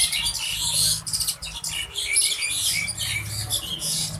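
Macrame cord rustling and rubbing as square knots are pulled tight by hand, with many faint, short high chirps scattered through.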